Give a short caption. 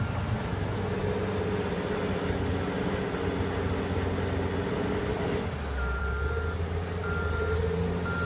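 Caterpillar 980 wheel loader's diesel engine working through its load-and-back-up cycle.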